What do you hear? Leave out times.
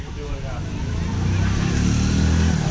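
Street traffic on a wet road.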